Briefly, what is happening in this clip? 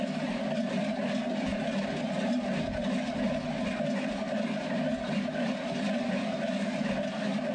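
Many large goat bells worn by Skyros Geroi masqueraders ringing together in a continuous, loud, dense clanging din as the wearers move.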